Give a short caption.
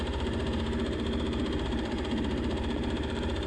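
Boat's outboard motor running steadily at trolling speed, a low even drone.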